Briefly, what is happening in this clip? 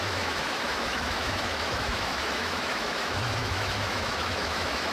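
Shallow stream rushing and splashing over rocks in a steady, even wash of water noise.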